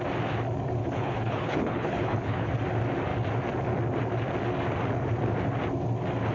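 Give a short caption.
A steady low drone, like an engine or motor running continuously, over a rushing noise.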